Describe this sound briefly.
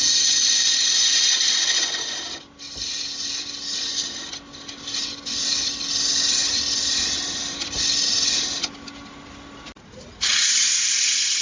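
Sandpaper rubbing against an ash workpiece spinning on a wood lathe.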